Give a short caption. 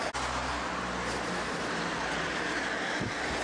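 Road traffic.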